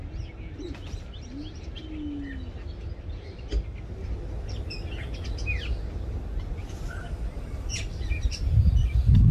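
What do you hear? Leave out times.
Dove cooing.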